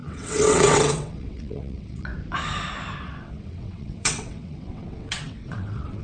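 A person slurping soup from a spoon: a loud slurp about half a second in, then a softer one a couple of seconds later. A few short sharp clicks follow near the end.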